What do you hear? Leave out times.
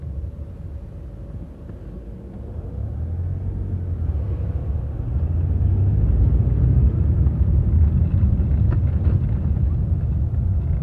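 Car road noise heard from inside the cabin: a low engine and tyre rumble that dips briefly.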